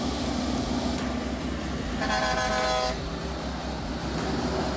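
Kenworth tractor-trailer's diesel engine running as the truck passes close by, with a single horn blast of about a second a little before the middle.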